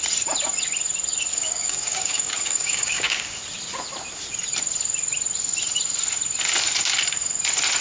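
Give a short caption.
Bamboo strips clicking and clattering against each other as they are handled and fitted into a lattice fence, a scatter of short sharp knocks.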